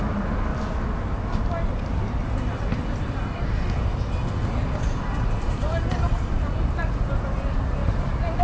P.º de Los Quetzales, San Isidro, León, Gto., Mexico - A Wednesday afternoon at San Isidro Park.
I made this recording on August 25th, 2021, at 7:11 p.m.
I used a Tascam DR-05X with its built-in microphones and a Tascam WS-11 windshield.
Original Recording:
Type: Stereo
Un miércoles por la tarde en el Parque San Isidro.
Esta grabación la hice el 25 de agosto de 2021 a las 19:11 horas.